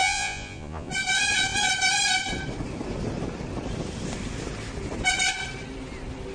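A bus horn honking: a long blast ending about half a second in, a second blast of about a second and a half, and a short toot about five seconds in. Between blasts there is a steady low rumble of engine and road noise from the moving bus.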